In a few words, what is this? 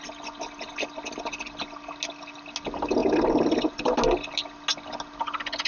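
pencil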